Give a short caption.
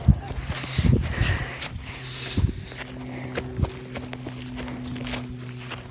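Footsteps on a dirt mountain trail, a string of irregular scuffs and crunches, with faint voices and a steady low hum underneath.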